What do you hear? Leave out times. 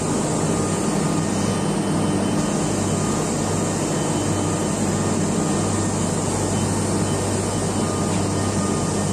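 Loud, steady machinery noise of a power-plant turbine hall: a constant hiss with a few steady high whining tones over a low hum that swells and fades.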